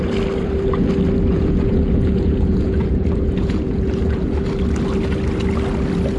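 Wind rumbling on the microphone over open harbour water, with a steady low hum underneath.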